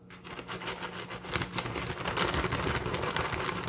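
A plastic shredded-cheese bag crinkling as it is handled and shaken out over a pot, starting about a third of a second in and going on as a dense, crackly rustle.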